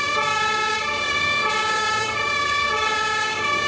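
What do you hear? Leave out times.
A German two-tone emergency horn (Martinshorn) sounding its alternating high–low pattern steadily.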